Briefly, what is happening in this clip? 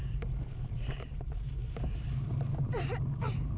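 Steady loud rumble of wind and vibration on a bike-mounted camera while riding over a bumpy dirt track.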